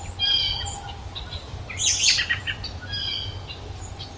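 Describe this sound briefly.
Wild birds calling.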